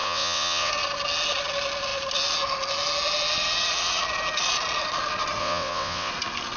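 Sur-Ron X electric dirt bike's motor whining steadily under way, over a hiss of tyres and wind; the whine fades out about six seconds in.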